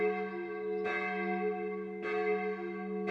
Stubenrauchstraße, Eichwalde, Deutschland - Evangelische Kirche
Evangelische Kirche, Zoom H4n, Geläut Sonntagsgottesdienst